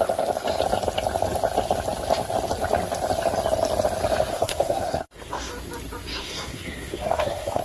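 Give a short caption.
Fish curry simmering and bubbling steadily in a clay pot over a wood fire.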